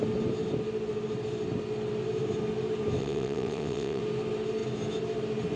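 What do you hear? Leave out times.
John Deere 5100E tractor's diesel engine running at a steady drone while driving across the hayfield, heard from inside the cab.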